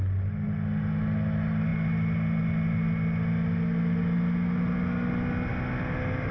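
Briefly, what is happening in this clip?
BMW M12/7 four-cylinder racing engine of a Lola T298 sports prototype running at speed, heard from the open cockpit.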